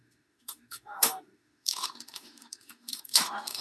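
A few short hissing spritzes from a trigger spray bottle of 70% isopropyl alcohol. Near the end, a plastic bag of grain spawn crinkles as it is picked up and handled.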